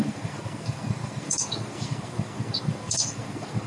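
A few faint computer mouse clicks, one about one and a half seconds in and another about three seconds in, with a soft low knock at the very start.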